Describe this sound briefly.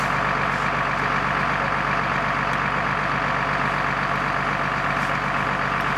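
Fire engine's diesel engine running steadily with a constant low drone.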